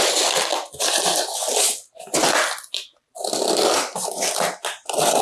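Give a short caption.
Cardboard packaging and plastic wrapping being torn, crinkled and shuffled in irregular bursts as flat-pack furniture panels and a small cardboard parts box are unpacked.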